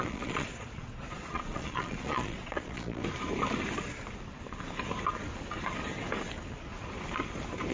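Wind rushing over a small handheld camera's microphone and skis hissing through deep fresh snow during a downhill run, with irregular light clicks and rubbing from the gloved hand and ski pole grip against the camera.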